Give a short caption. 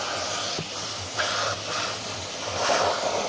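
Bort BSS-1220 construction vacuum cleaner switched on and running steadily. Its airflow sound shifts from time to time as the crevice nozzle works along the car's floor carpet, picking up debris.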